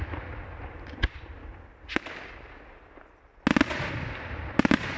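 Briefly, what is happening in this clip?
Daylight fireworks: aerial shells bursting overhead in an irregular barrage of sharp bangs, with a rumbling echo between them.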